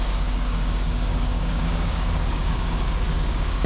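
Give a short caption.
Steady road noise and low engine drone heard inside a moving car's cabin, with a couple of faint clicks.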